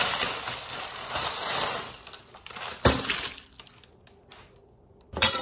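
Paper bag crinkling as a loaf of bread is pulled out of it, then a click and, near the end, a few sharp knocks on the wooden cutting board as the loaf and chef's knife are handled.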